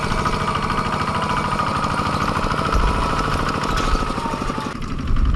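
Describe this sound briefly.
Single-cylinder diesel engines of two-wheel walking tractors running under load while pulling laden trailers, a rapid, even knocking chug.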